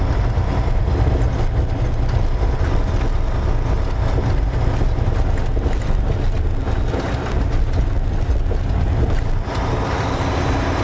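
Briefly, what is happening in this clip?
Heavy truck cruising at highway speed, heard from inside the cab: a loud, steady, deep engine and road rumble.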